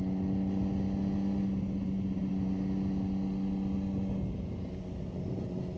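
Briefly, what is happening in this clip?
Motorcycle engine running on track.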